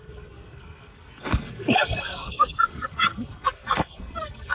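A golf club strikes ball and turf once with a sharp crack about one and a half seconds in, a mishit that leaves the ball close by, then laughter in short bursts and another sharp knock near the end.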